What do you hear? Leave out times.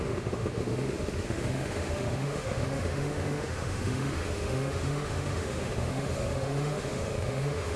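Snowmobile engines running at riding speed over a broad hiss, the pitch wavering up and down with the throttle.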